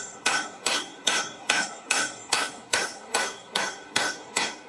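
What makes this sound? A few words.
hammer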